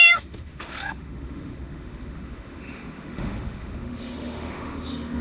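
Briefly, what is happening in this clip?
Orange tabby cat meowing.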